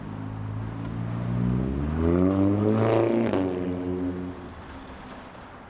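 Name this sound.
vehicle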